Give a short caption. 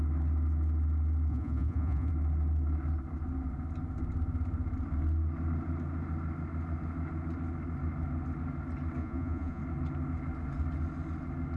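Fishing boat's engine running steadily underway.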